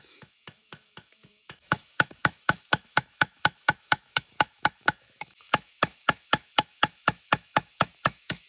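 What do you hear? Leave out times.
A knife mincing bird meat and bone on a wooden board.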